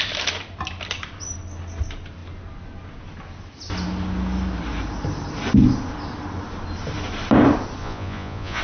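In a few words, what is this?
parchment paper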